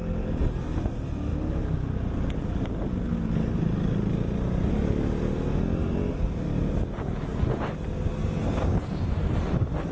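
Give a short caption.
KTM motorcycle engine ridden through traffic, its note rising and falling several times as the rider opens and closes the throttle, over a steady rumble of wind on the microphone.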